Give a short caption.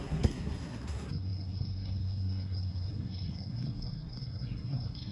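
Outdoor ambience.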